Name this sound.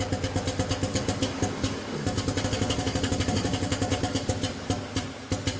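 pneumatic drum tipper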